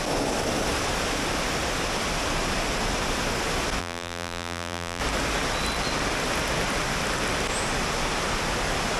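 Shallow rocky river rushing steadily over stones: an even, unbroken wash of flowing water.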